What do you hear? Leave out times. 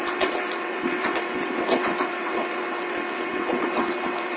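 A small motor-driven machine running, with a steady hum under dense, irregular crackling clicks.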